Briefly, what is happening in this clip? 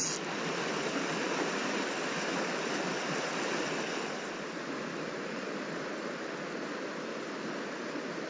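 Fast-flowing river rushing over stones in broken white water, a steady wash of water noise.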